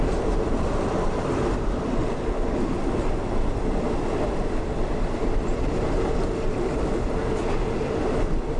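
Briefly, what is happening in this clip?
Passenger train running along the track, heard from inside a third-class coach: a loud, steady rumble of wheels on the rails.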